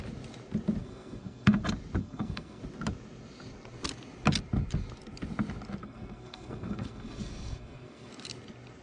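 Scattered metal clicks and knocks of channel-lock pliers being fitted onto a car's bolt retainer, which spins because its clip is broken, over a low steady hum.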